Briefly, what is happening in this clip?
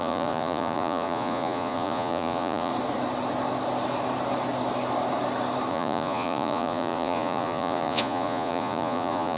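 Steady hum of a car idling, heard inside the cabin along with a fan-like hiss.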